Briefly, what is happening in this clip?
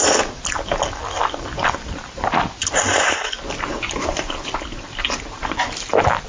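Close-miked eating of jajangmyeon (black bean noodles): steady wet chewing and mouth clicks.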